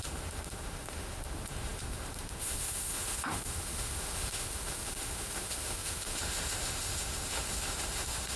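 A slab of pork sizzling on a cast-iron grill grate over a wood fire, with scattered small crackling pops. A single short slap about three seconds in, when the meat is turned over onto its other side.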